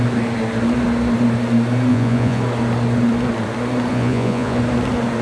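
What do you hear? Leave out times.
Black & Decker upright vacuum cleaner running on carpet: a steady motor hum over a whooshing rush of air.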